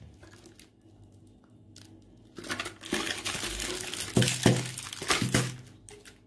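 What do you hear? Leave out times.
Cellophane lollipop wrappers crinkling as the lollipops are handled and pulled out of clear plastic tubes. Two long stretches of rustling are broken by a few sharp clicks and knocks of the plastic tube and its cap.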